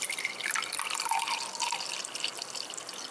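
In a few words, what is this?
pouring liquid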